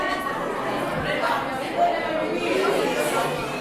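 Indistinct chatter of several students talking at once, with no words clear.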